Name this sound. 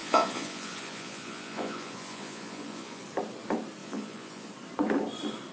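frying pan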